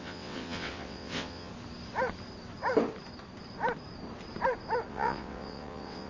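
Crickets chirping steadily in the background as a faint, pulsing high trill. Six short squeaks that rise and fall in pitch stand out between about two and five seconds in.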